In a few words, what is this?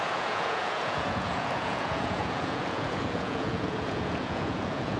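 crowd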